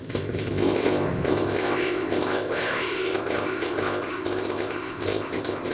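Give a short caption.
SSR 125 pit bike's single-cylinder four-stroke engine running through a straight pipe, revved up and down several times. It is still cold and is getting too much fuel from an oversized Mikuni carburettor, so it floods itself and is not running right.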